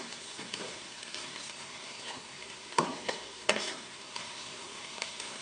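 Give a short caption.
Sliced onions and garlic sizzling in hot oil in a metal wok while being stirred with a metal slotted spoon. The spoon clinks and scrapes sharply against the pan several times over the steady sizzle.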